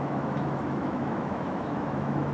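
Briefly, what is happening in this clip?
Diesel locomotive leading a grain train as it approaches, its engine a steady low drone.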